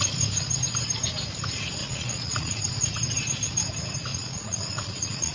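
Insects chirping: a steady, high, rapidly pulsing trill. Faint small ticks and rustles come from the wire trap being set by hand.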